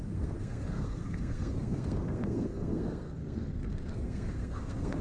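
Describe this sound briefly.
Wind rushing over the microphone of a mountain bike's point-of-view camera on a downhill run over a dirt and gravel trail, with the tyres crunching and the bike rattling over the bumps.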